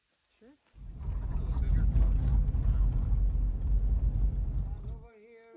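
A loud, low rumbling noise that starts about half a second in and cuts off abruptly shortly before the end.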